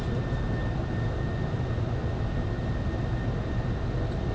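Steady rumble of airflow and engines inside the cockpit of a Boeing 747-400 freighter in flight on approach, with most of the sound low and even.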